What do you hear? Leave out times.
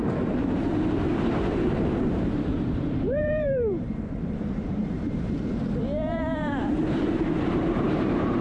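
Wind rushing over the microphone and the rumble of a B&M floorless roller coaster train running at speed, steady and loud throughout. Riders yell out several times.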